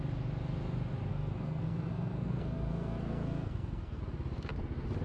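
Small motor scooter's engine running while riding along at a steady, low speed, a continuous low drone that eases briefly about four seconds in.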